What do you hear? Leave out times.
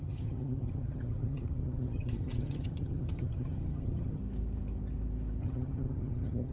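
Steady low rumble of a parked car's engine running, heard from inside the cabin, with light crinkles and rustles of a paper fast-food wrapper and bag being handled.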